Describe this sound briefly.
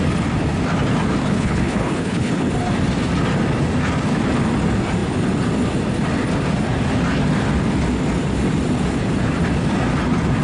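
Long freight train of covered hopper wagons rolling past at steady speed: a continuous rumble of steel wheels on the rails with faint scattered clicks, holding level throughout.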